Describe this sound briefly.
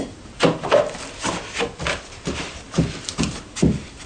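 Kitchen handling sounds during food preparation.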